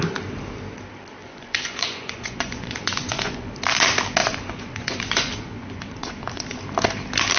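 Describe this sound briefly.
Clear plastic packaging sleeve crinkling and crackling in irregular bursts as a new smartphone is pulled out of it by hand.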